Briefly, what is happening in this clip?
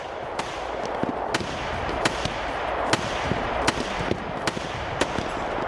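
Battle gunfire: many rapid, irregular rifle and automatic-weapon shots.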